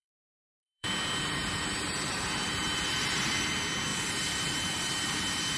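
Stainless steel bar induction hardening and tempering line running: a loud, steady noise with several steady high-pitched whines through it. It starts abruptly about half a second in.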